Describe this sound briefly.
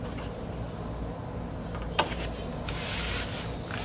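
Paper and card rustling and sliding as an LP's printed inner sleeve and insert are drawn out of the record jacket and set down on a desk, with scattered light taps and knocks. A low steady hum sits underneath.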